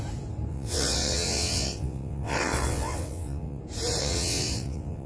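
A woman blowing out hard through her mouth at a tissue held in front of her lips, in a forced-exhalation breathing exercise: two long, hissing breaths, each about a second, some three seconds apart.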